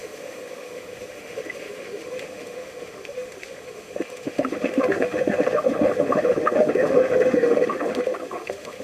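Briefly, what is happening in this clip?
Scuba diver's exhaled bubbles gurgling out of a regulator, heard underwater through a camera housing.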